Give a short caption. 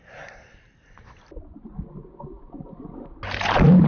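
Spring water sloshing against a waterproof action camera at the surface.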